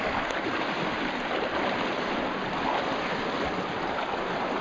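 Shallow river water rushing and splashing steadily.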